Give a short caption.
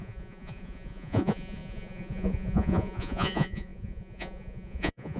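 Heavy steel clanks and knocks as the toothed sprocket ring of a Komatsu bulldozer's final drive is worked loose and slid off its hub.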